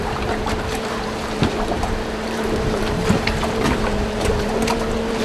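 A boat motor running steadily at one even pitch, with a haze of wind and water and a few scattered small knocks.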